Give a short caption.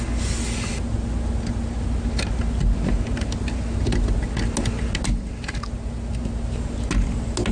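LEGO Technic plastic beams and pins being handled and pressed together: irregular sharp plastic clicks and snaps, a few much louder than the rest.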